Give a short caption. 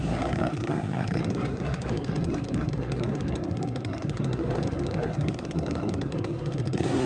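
Trail motorcycle engine running loud and close, its revs rising and falling as the bike is ridden.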